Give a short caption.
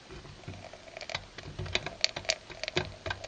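Wild-strawberry purée being strained through a fine metal mesh strainer.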